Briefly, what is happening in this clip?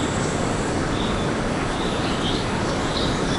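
Wind blowing steadily across a barley field, with swallows twittering in short high chirps.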